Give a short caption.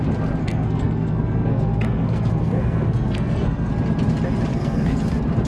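Diesel railcar heard from inside the passenger cabin while under way: a steady engine and running drone with scattered sharp clicks and knocks from the wheels and car body.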